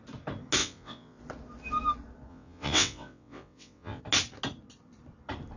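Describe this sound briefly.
Cobbler's nippers snipping off the tops of old nails left in a shoe's heel: four loud, sharp snaps as nails are cut through, with lighter clicks of the jaws between them.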